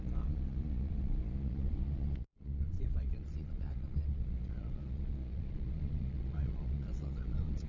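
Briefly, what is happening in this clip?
Steady low road and tyre rumble inside the cabin of a Tesla Cybertruck cruising at highway speed, with no engine note from the electric drive.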